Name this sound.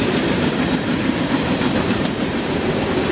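freight train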